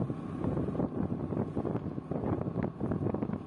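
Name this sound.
road traffic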